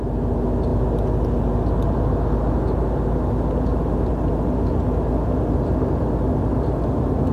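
Steady engine and road noise heard from inside a truck cab while driving on the highway, with a constant low engine hum; it grows a little louder about half a second in and then holds steady.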